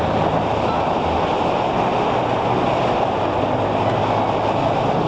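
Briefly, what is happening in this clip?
Steady wind rush on the camera microphone while riding at a constant speed, with the Kawasaki KLX150L's single-cylinder four-stroke engine running underneath.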